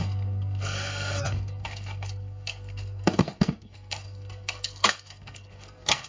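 Cordless drill spinning briefly, about a second in, to back a screw out of the monitor's circuit-board chassis. This is followed by a run of sharp knocks and rattles from the metal chassis and boards being handled.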